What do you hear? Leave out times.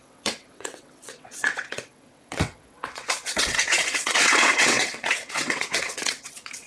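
Trading cards and packs being handled with light scattered clicks and rustles.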